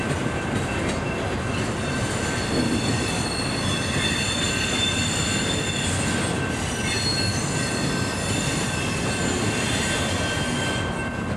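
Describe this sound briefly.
CSX double-stack container train rolling past on TTX well cars, its wheels clattering over the rail joints in a steady loud rumble.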